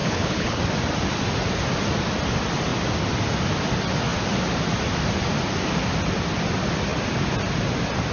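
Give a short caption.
A large waterfall and its rapids in full flow: a loud, steady rush of white water with a deep rumble underneath.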